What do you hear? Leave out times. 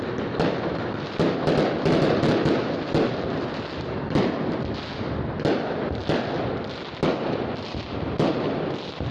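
Fireworks and firecrackers going off all around: sharp bangs at irregular intervals over a continuous loud crackling.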